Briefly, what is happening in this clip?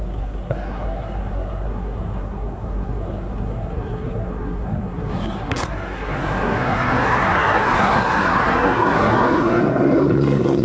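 Road traffic with a steady low engine hum.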